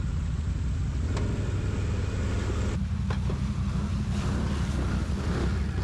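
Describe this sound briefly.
ATV engine running under load.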